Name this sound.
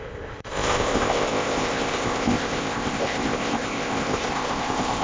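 stream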